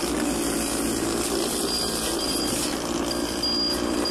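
Homemade radio-controlled electric lawnmower running: its 120 W, 24 V scooter motor spins a brushcutter blade through grass with a steady hum.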